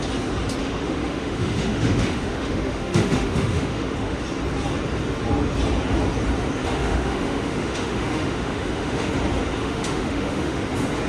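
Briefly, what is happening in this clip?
New York City Subway L train heard from inside the car, running at speed through the tunnel and through a station without stopping: a steady rumble with sharp clicks of the wheels over the rails.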